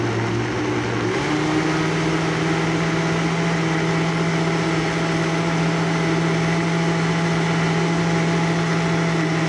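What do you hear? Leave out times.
High-powered countertop blender motor running while it purées kale, spinach, fruit and water into a green smoothie.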